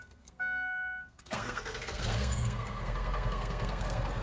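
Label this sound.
truck engine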